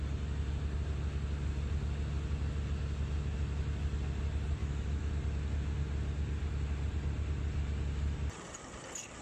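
A boat's engine drones steadily under a rush of water and wind noise. About eight and a half seconds in it drops away abruptly to quieter water sounds with a few light clicks.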